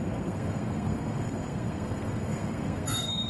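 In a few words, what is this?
bell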